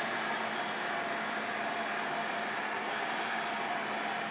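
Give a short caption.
Radio-controlled model Komatsu D65PX bulldozer running as it pushes sand, its drive motors and tracks making a steady mechanical whir with a faint low hum.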